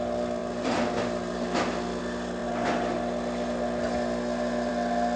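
Rancilio Epoca espresso machine's pump running with a steady hum as a shot of espresso is pulled, starting the moment the brew is switched on, with a few faint ticks.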